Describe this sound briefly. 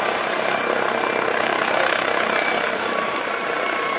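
Helicopter hovering low over a yacht's helipad, its rotor and turbine running steadily.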